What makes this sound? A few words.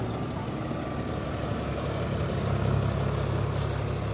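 school bus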